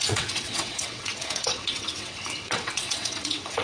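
Batter-coated chicken drumsticks deep-frying in hot oil: a steady sizzle with scattered crackling pops.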